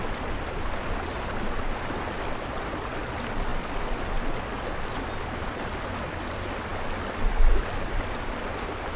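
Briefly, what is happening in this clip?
Steady rushing noise of flowing river water.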